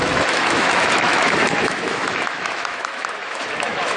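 A crowd of spectators applauding. The applause dies away after about two seconds, leaving a few scattered single claps.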